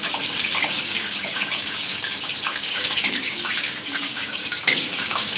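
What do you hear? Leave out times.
Gram-flour onion pakoras deep-frying in hot oil.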